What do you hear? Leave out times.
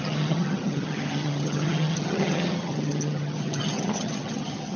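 Road traffic: a motor vehicle's engine running, its pitch rising and falling.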